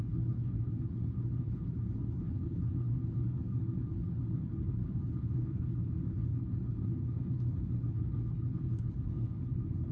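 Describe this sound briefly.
Steady low rumble of cabin noise inside a Boeing 777-300ER on approach: its GE90 engines and the airflow around the fuselage, with a thin, steady high whine above the rumble.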